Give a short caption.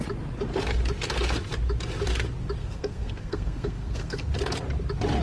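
Steady outdoor street noise with a low traffic rumble.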